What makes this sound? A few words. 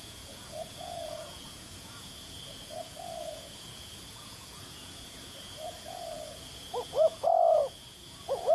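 dove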